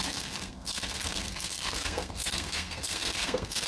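Paper pages of a Bible rustling and crinkling in quick, irregular bursts as they are leafed through to find a passage.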